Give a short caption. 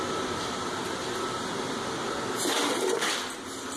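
Plastic frisbee knocking and scraping on a concrete floor as a broom pushes it and a dog noses at it.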